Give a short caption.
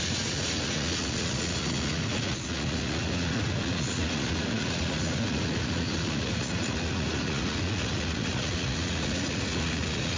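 Freight cars loaded with steel coils rolling steadily past close by: a continuous rumble and clatter of steel wheels on the rails.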